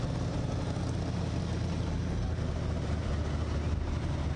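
A car engine idling: a steady, low rumble that does not change.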